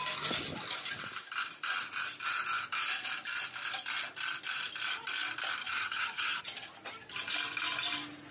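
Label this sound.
chain hoist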